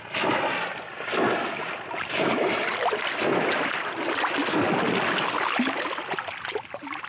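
Shallow floodwater splashing and surging as a bamboo fish trap is swept back and forth through it. It comes in repeated rushes about once a second and dies down near the end.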